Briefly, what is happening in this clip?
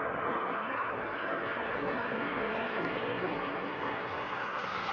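Jet noise from the Frecce Tricolori's formation of Aermacchi MB-339 trainers, a steady loud rush of their turbojets.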